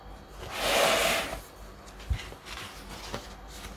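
A paper page of a large book turned by hand: a rustling swish of paper about a second in, then a short soft thump and a few faint paper-handling clicks.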